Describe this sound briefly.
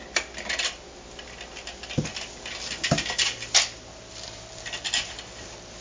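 Scattered light clicks and clatters of a small plastic toy car being handled, knocked and pushed on a tile floor by a crawling baby.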